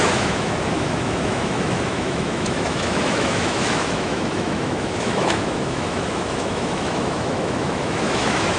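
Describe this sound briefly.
Small waves washing onto a sandy beach.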